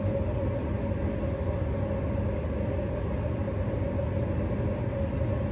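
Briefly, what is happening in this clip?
Steady low rumble with a faint constant hum: unchanging background room noise, with no distinct events.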